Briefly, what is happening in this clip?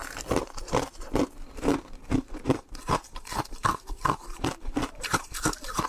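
Foam ice being bitten and chewed: a dense, continuous run of crisp crunches.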